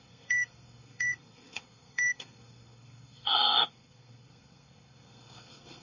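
Workout countdown timer beeping the last seconds: three short, high beeps about a second apart, then one longer beep as it reaches zero, marking the end of the 20-minute timed workout.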